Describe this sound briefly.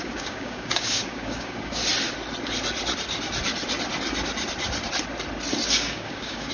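A thin hand-held blade scraping and cutting through a thermocol (polystyrene foam) sheet in repeated short strokes, a scratchy rasping with a few louder strokes.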